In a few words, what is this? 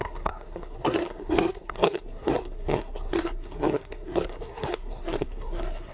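ice chewing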